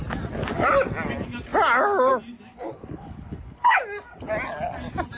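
Two dogs barking and yipping at each other in play. Several short calls, with a longer wavering call about two seconds in and a falling call about four seconds in.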